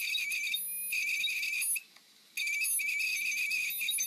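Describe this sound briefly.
Opened Seagate 2.5-inch laptop hard drive running with its platter spinning and the read head scraping along the disk: a high-pitched, warbling squeal in repeated stretches.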